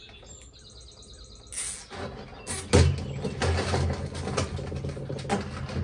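Birds chirping faintly. From about one and a half seconds in, louder rustling and crinkling of a burlap liner as hands press it down into a wire hanging basket, with irregular clicks and a low rumble of handling.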